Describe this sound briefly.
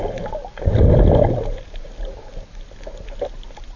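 Muffled underwater sound picked up through a camera housing: water gurgling and sloshing.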